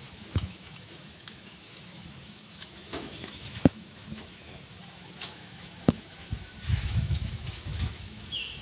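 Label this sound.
insect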